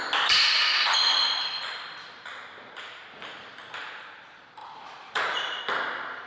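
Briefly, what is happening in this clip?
Table tennis ball hit back and forth by paddles and bouncing on the table: rapid runs of sharp, ringing clicks in rallies, with short pauses between the points.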